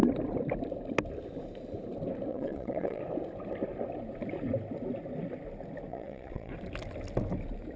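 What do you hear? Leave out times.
Splash of a scuba diver entering the sea.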